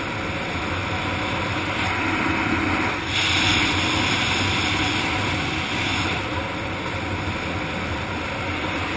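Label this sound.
wind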